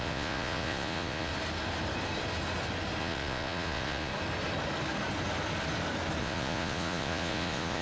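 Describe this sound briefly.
Loaded coal hopper cars rolling past on the rails: a steady, unbroken rumble and clatter of steel wheels on track, with steady ringing tones over it.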